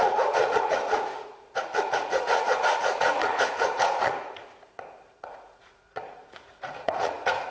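A small hacksaw blade, held bare in the hand, sawing through the corner of a thin plastic food container in quick back-and-forth strokes. There is a brief pause about one and a half seconds in, the sound dies down about four and a half seconds in, and then it starts again in short runs.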